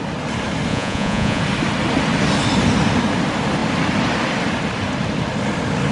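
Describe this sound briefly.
Surf washing onto a sandy beach.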